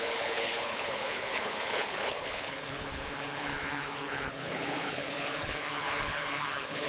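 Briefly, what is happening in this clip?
Several small winged sprint cars racing at once, their engines revving up and down in pitch as they run through the turns and down the straights, the sounds of different cars overlapping.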